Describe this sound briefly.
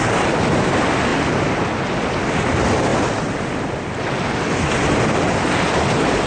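Small sea waves breaking and washing up a sandy shore among rocks.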